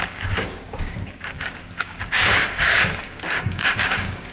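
Hands squishing and smearing thick shaving cream mixed with paint and popping candy, making irregular wet swishing and squelching sounds.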